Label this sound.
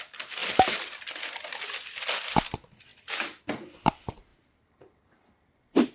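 tissue paper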